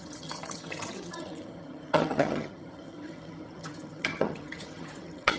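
A wooden spoon stirring chicken pieces in simmering broth in a stainless-steel stockpot: liquid sloshing, with the spoon knocking against the pot several times, loudest about two seconds in. A steady hum runs underneath.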